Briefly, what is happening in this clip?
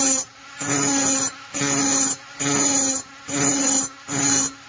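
Handheld rotary grinder with a small burr grinding inside the lower transfer port of an Echo CS-670 chainsaw cylinder.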